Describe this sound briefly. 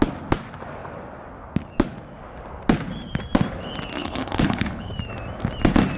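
Consumer fireworks going off: a dense, rapid string of bangs and crackling reports from shells and cake shots, with several whistles gliding down in pitch.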